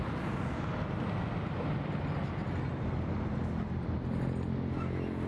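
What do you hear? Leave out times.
Steady roadside traffic on a busy multi-lane road: lorries, buses and cars passing with engine and tyre noise.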